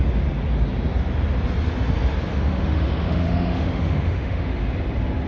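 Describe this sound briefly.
City street ambience: a steady low rumble of traffic, with wind on the microphone.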